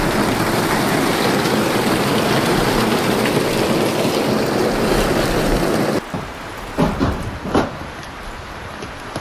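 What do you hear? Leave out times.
Hail and rain falling in a storm.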